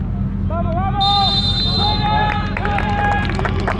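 Referee's whistle blown once: one high steady blast about a second long, starting about a second in, signalling the kickoff. Players shout around it.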